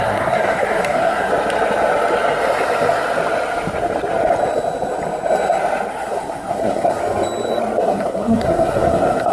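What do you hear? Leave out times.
Underwater noise picked up through an action camera's waterproof housing: a steady rushing, crackling hiss.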